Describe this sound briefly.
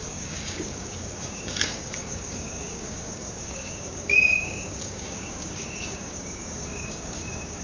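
Crickets trilling steadily at a high pitch.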